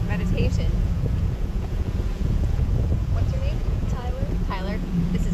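Wind rumbling steadily on the microphone of a parasail's tow-bar camera. High-pitched voices of the riders call out briefly near the start and again about four and a half seconds in.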